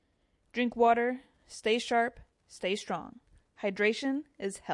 Speech > Solo speech
A positive reminder about the importance of drinking enough water daily. Script: "Drink water. Stay sharp. Stay strong. Hydration is health."